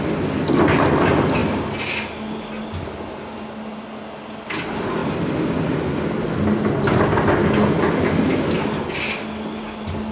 elevator door broken down. they wouldn't close full and the elevator couldn't move. sliding back and forth in an irregular manner.